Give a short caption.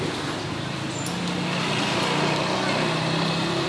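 Road traffic.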